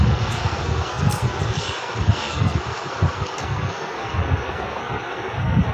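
Low, uneven rumbling and buffeting on the microphone, over a faint steady hiss.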